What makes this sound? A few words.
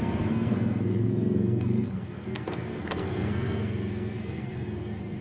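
engine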